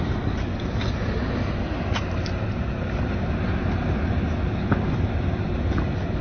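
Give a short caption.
Low, steady outdoor background rumble with faint, indistinct voices and occasional small clicks.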